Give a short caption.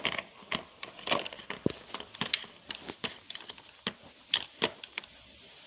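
Plastic toy pots and pans knocking and clattering on a plastic toy kitchen stove, many sharp clicks and knocks, with noisier bursts of handling in two stretches.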